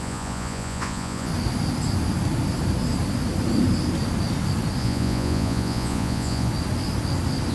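Steady high-pitched insect trilling over a low outdoor rumble. About a second in, the trill drops to a lower pitch at a picture cut, and a faint tick comes near the end.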